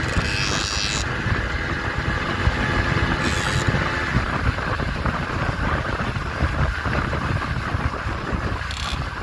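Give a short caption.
Motorized bicycle's small engine running under way, a steady engine note over a continuous rush of wind and road noise.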